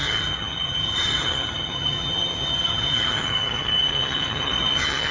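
Narrow-gauge iron ore train of loaded side-dump wagons rolling slowly past behind an electric locomotive, its wheels squealing against the rails in a steady high-pitched tone that wavers slightly over the rumble of the wagons. The squeal stops near the end.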